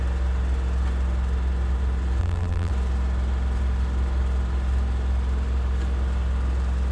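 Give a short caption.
Engine idling steadily with a constant low hum.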